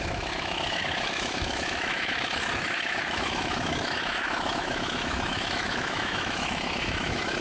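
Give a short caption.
KAI diesel-electric locomotive's engine working hard as it hauls a passenger train toward and past, growing louder as it approaches.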